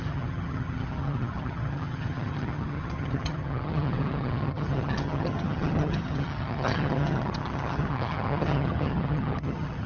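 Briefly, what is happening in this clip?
Dirt bike and ATV engines running at idle in the street, with indistinct voices of people talking around them.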